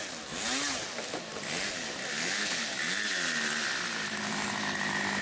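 RC float plane's motor revving up and down in repeated surges as the plane is taxied on the water, then running at a steady pitch for the last second or so.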